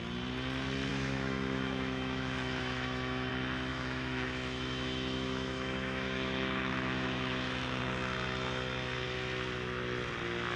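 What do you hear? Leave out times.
A light aircraft's propeller engine, the DG-800A motor glider's, running steadily while taxiing.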